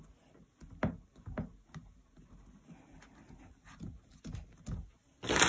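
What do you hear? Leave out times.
Hands pressing and working soft plasticine clay on a canvas-covered board.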